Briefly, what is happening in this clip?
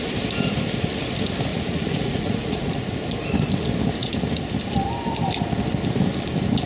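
Scattered light ticks and patter of rain dripping through the wet woodland, with a few short faint bird calls now and then.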